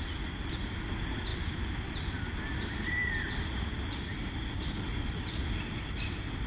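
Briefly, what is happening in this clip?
Outdoor ambience.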